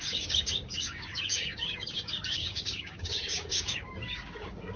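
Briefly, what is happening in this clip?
A flock of cockatiels chirping and chattering without a pause, many quick calls overlapping, with louder bouts now and then.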